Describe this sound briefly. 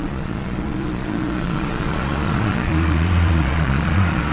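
A steady low rumble.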